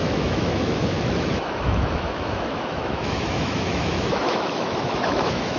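Steady rush of river rapids, with wind on the microphone. It cuts off suddenly near the end, leaving a quieter hiss.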